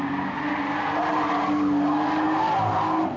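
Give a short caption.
BMW E36 3 Series race car's engine revving up and falling back over and over as it is driven hard through corners, its tyres skidding and squealing on the track surface.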